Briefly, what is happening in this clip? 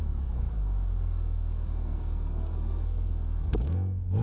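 BMW M Roadster's S52 inline-six exhaust, heard right at the twin tailpipes. The engine note falls as the revs drop and settles to a steady low rumble.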